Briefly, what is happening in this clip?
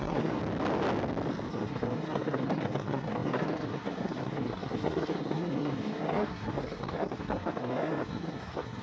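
Steady wind rush over the microphone of a camera riding along on a road bicycle.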